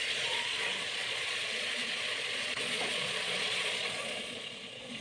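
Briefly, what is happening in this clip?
Meat and onions sizzling in hot oil in an aluminium pressure cooker while being stirred with a wooden spoon, a steady crackling hiss.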